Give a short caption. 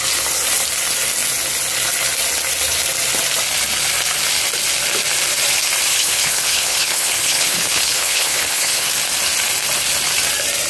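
Marinated pork belly slices sizzling in hot oil in a pan.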